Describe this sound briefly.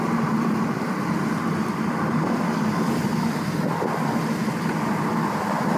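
Car cabin noise while driving on a wet road: a steady mix of engine and tyre noise with a low hum, broken by a few light knocks.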